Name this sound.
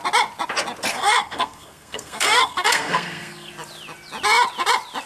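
pig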